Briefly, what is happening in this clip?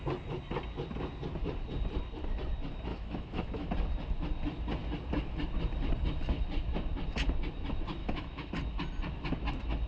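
Steam locomotive No. 152 working.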